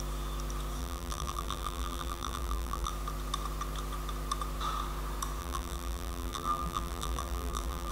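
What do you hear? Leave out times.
Computer keyboard typing: faint, scattered keystrokes in short runs, over a steady low electrical hum.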